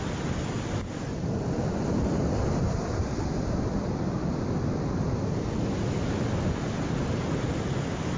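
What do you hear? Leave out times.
Loud, steady rush of class IV whitewater rapids heard up close from a packraft running them, with wind buffeting the microphone.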